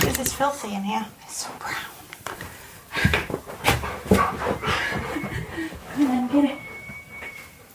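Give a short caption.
Husky-malamute dog panting, with a few short whining vocal sounds, among scattered knocks and thumps during a game of fetch with a tennis ball.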